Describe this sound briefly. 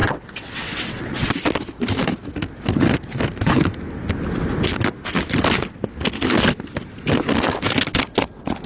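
Hand tools scraping and knocking on stone and gravel in dense, irregular clicks and scrapes.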